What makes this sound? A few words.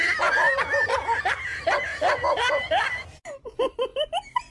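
dog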